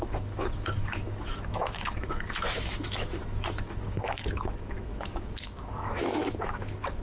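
Close-miked chewing of a mouthful of soft, sauce-glazed meat: a stream of wet smacking clicks. A short burst of noise comes about six seconds in, over a steady low hum.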